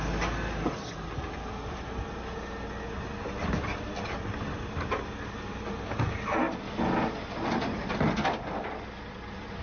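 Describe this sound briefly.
Volvo side-loader garbage truck with a Superior Pak body pulling up, its engine getting louder as it nears, with a gliding squeal and hiss from the brakes.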